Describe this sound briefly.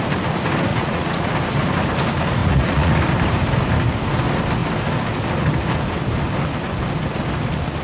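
Steady heavy rain falling.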